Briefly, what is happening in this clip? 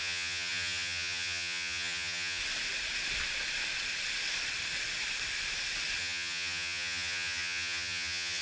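Steady rush of a waterfall pouring into a rocky pool.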